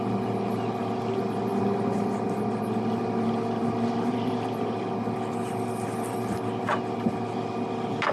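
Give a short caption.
A steady hum of several held tones.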